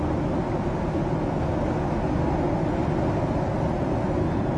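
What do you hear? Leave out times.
Large car ferry's engines and the water churned by its propulsion running steadily, growing gradually louder, with wind buffeting the microphone.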